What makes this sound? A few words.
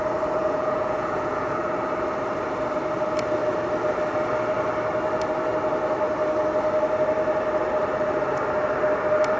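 jet engine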